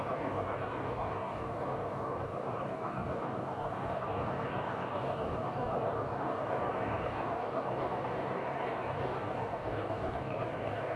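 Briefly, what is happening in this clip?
Diesel-electric locomotives GWA 2207 and streamliner GM37 hauling a rail train at low speed as it approaches, their engines giving a steady drone that holds level.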